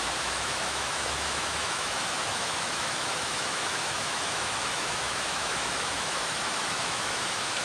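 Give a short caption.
Mountain stream rushing and splashing over rocks in small cascades: a steady, even rush of water.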